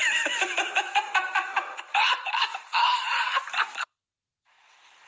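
Men laughing loudly in quick pulses while being squirted with a water pistol. The laughter cuts off abruptly about four seconds in, and a faint steady hiss follows.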